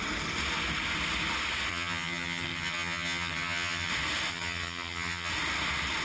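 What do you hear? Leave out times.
Yamaha Nytro RTX snowmobile's four-stroke three-cylinder engine running hard at speed, heard from the sled with heavy wind on the microphone.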